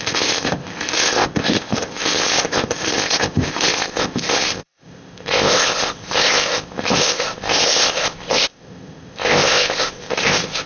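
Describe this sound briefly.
Hands pressing, stretching and folding slime.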